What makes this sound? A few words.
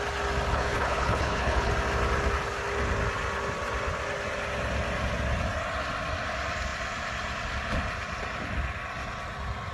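car engine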